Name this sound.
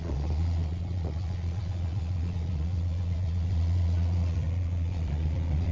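car exhaust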